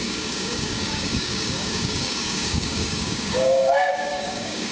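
Steam locomotive hissing steadily, then giving one short whistle blast, about a second long, about three and a half seconds in: its departure whistle.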